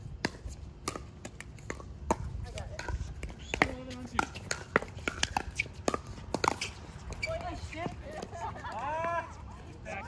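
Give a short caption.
Pickleball paddles striking a plastic ball and the ball bouncing on the hard court: sharp pocks at uneven intervals throughout.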